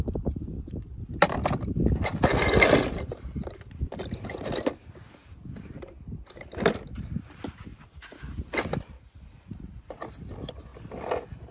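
Toy cars scraping and clattering as they are rolled and handled over a rough surface: irregular clicks and knocks, with a longer scrape about two to three seconds in.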